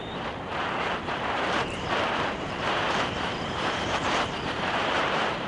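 Mountain bike descending a dirt forest trail at speed, picked up by a bike- or rider-mounted action camera: a steady rush of wind noise and tyre roar on the dirt, with brief knocks and rattles over bumps. It gets louder about half a second in.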